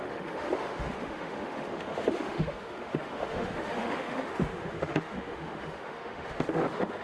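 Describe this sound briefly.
Shallow river riffle rushing and splashing around a kayak's plastic hull.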